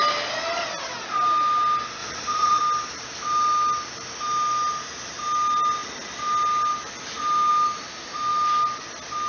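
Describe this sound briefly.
Grove SM2632BE electric scissor lift.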